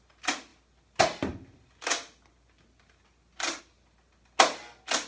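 Nerf Rival Takedown pump-action foam-ball blaster being pumped and fired repeatedly: a string of about eight sharp plastic clacks and pops, some in quick pairs.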